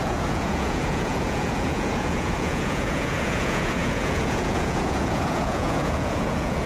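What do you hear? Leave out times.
Muddy floodwater rushing over a low concrete weir and churning through rocks, a steady rush of water noise.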